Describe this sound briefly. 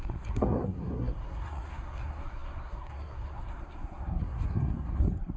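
A Doberman and a Bichon Frise playing over a steady low rumble.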